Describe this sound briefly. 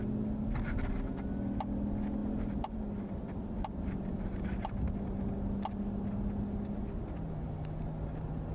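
Mercedes cabin while accelerating from a standstill: engine and road noise, with the engine note drifting and dropping a few times as the gearbox shifts.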